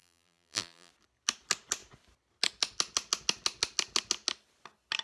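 A hammer striking a metal setting tool on a small anvil, setting a metal fastener into a purse. There are a few single blows, then a fast run of about a dozen sharp taps at roughly five a second.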